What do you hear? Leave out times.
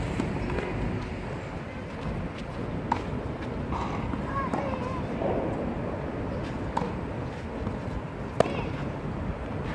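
Tennis ball struck by rackets in a clay-court rally.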